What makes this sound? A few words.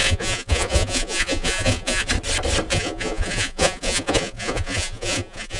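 hand plane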